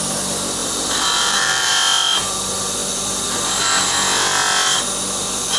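Bench buffing wheel running steadily, with three louder swells of hiss and a high ring as the axe head's edge is pressed against it to polish off the burr left by sharpening. The first pass builds to the loudest and ends about two and a half seconds in; the last begins near the end.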